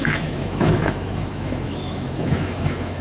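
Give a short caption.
Wooden plank door of a house being shut and fastened.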